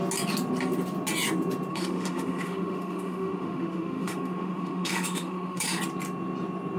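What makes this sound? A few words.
wok and spatula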